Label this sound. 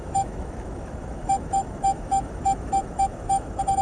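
pinpointer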